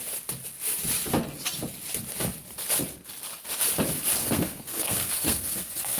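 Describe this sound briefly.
A bag rustling and crinkling in irregular bursts as duct tape and dryer vent tubing are packed into it, with handling knocks.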